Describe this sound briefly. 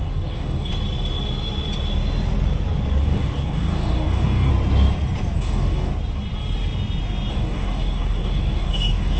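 Dense city road traffic.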